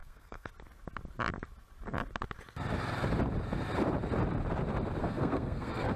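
Wind buffeting a motorcycle-mounted camera's microphone in uneven gusts over the engine and road noise of a Kawasaki Versys 650. About three seconds in, the sound cuts to a louder, steady rush of wind and low rumble as the bike rides a dirt road.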